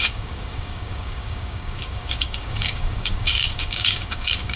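Small metal screws clicking and rattling as they are picked out of a plastic parts box and set down on the work mat: a quick run of light clicks in the second half, the sharpest about four seconds in.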